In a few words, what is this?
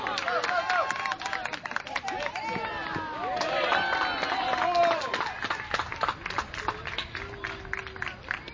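bat and crowd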